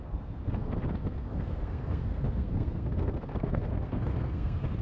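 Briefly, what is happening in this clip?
Heavy wind buffeting on the microphone of a road bike descending at speed: a loud, steady rumble with gusts that swell and fade several times.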